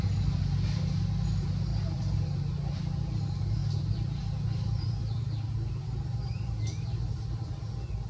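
A motor vehicle's engine running steadily with a low rumble, easing off a little near the end, with a few short bird chirps over it.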